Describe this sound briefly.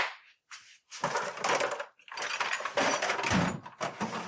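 Scattered knocks, clicks and rustling of someone moving about a small garage and handling things.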